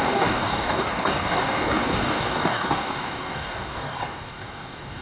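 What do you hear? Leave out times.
A train rolling past on the rails, its wheels clacking over the rail joints in irregular clicks.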